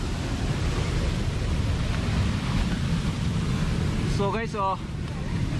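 Loud steady rush of a fast-flowing stream below a waterfall, with rumbling wind noise on the microphone. A person's voice calls out briefly about four seconds in.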